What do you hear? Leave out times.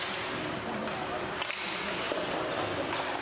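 Ice hockey play off a faceoff.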